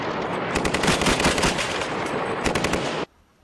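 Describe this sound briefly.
Repeated bursts of automatic fire from belt-fed crew-served weapons, a bipod-mounted light machine gun and a vehicle-mounted Mk 19 40 mm automatic grenade launcher.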